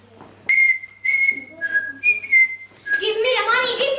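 A person whistling a short tune of about six separate held notes, starting about a second in. A child's voice starts near the end.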